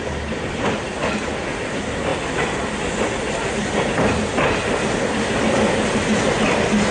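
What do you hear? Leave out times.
Narrow-gauge steam locomotive 'Plettenberg', a Henschel-built engine, running with its train along the track, the wheels and running gear clattering steadily with scattered sharp clicks.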